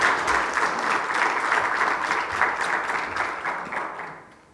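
Church congregation applauding, the clapping dying away about four seconds in.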